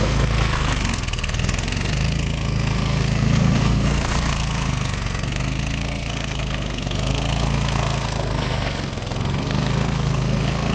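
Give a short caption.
Homemade go-kart's small engine running under throttle, its pitch rising and falling again and again as the kart speeds up and slows while driving around.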